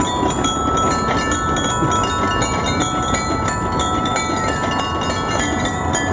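Many high, chime-like tones ringing and overlapping, new notes starting and stopping in quick succession, from a sound-playing metal plate set in the pavement that a man is stepping on.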